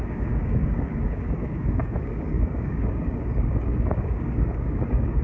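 Steady road and engine rumble inside a moving car's cabin.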